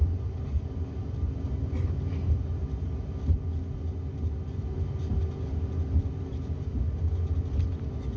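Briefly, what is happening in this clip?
Steady cabin rumble of a Bombardier CRJ900 jet rolling along the ground, its rear-mounted turbofans running evenly with a faint hum over the low rumble.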